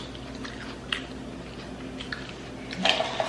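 Close-up chewing and mouth sounds of food being eaten, with scattered short clicks. About two and a half seconds in comes a louder stretch of clatter and rustle as food containers are handled on the table.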